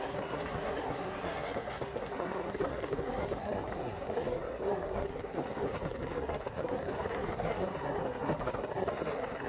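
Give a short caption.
Steady rush of wind buffeting the microphone and water noise from a small fishing boat running at speed over open water.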